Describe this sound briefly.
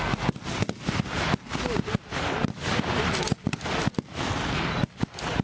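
Blank gunfire from rifles and machine guns in a WWII battle re-enactment: dozens of sharp shots and short bursts at irregular intervals, some close together, over a steady background noise.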